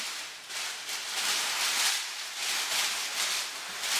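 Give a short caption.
Brown kraft packing paper crinkling and rustling in repeated bursts as handfuls are pulled out of a cardboard shipping box.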